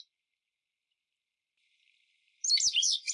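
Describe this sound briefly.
Japanese wagtail calling.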